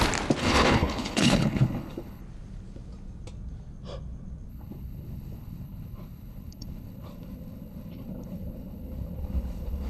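A single loud revolver shot goes off in a game of Russian roulette: the chamber was loaded. About a second and a half later comes a second sharp hit. After that there is only a low, quiet hush with a few faint ticks.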